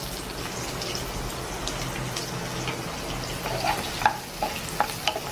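Chopped onion sizzling in hot oil in a nonstick kadai. From about three and a half seconds in, a wooden spatula stirs it, with short knocks and scrapes against the pan.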